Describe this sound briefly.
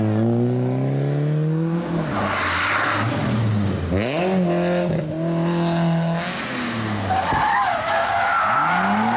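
Several hillclimb race cars, one after another, accelerating hard out of hairpins. Their engines rev up and drop back repeatedly through gear changes.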